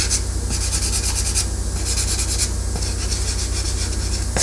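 A water-based marker scratching across a polystyrene foam-tray printing plate in repeated short strokes as it colours in the drawing, with a small click near the end. A steady low hum runs underneath.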